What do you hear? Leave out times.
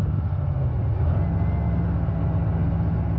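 Diesel engines of tracked self-propelled guns running steadily, across several cut-together shots.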